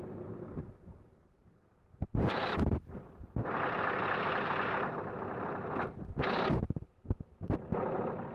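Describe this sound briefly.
Scania V8 diesel truck engine running, heard from inside the cab.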